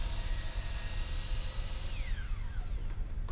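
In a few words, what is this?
miter saw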